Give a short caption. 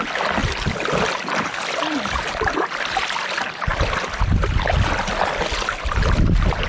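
Kayak paddles dipping and splashing in lake water.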